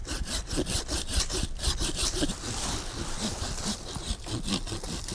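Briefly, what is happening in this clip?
Hand saw cutting through a small mulberry trunk at its base, with quick, even back-and-forth strokes.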